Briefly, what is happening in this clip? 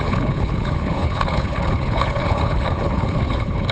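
Wind buffeting the microphone of a handlebar-mounted camera on a moving bicycle, a steady rumble over a constant hum.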